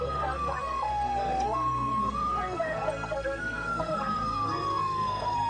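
Siren wailing, its pitch sliding slowly up and down with a few sudden jumps, under short snatches of police-radio voices and a steady low hum.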